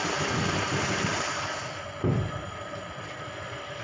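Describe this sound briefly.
Motor-driven drain-cleaning machine running, its spinning spring-coil cable churning the water in a clogged drain pit while clearing the blockage.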